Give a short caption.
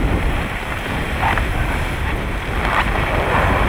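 Jeep Cherokee SUV driving slowly over packed snow, with wind buffeting the microphone throughout.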